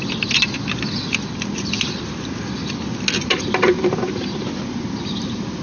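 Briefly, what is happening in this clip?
Small plastic toy tricycle parts and a doll being handled on a wooden tabletop: scattered light clicks and taps, in short clusters, over a steady low hiss.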